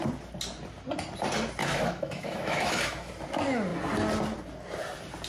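Cardboard box being opened by hand: tucked-in flaps pulled free and the lid lifted, with scraping and rustling of cardboard and several sharp clicks, the loudest about one and a half seconds in.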